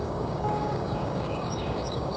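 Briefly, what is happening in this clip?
Open-air ambience.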